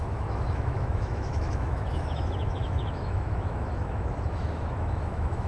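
Steady outdoor rumble, like wind on the microphone, with rustling as Jack Russell terriers move through tall grass, and a brief run of quick high chirps about two seconds in.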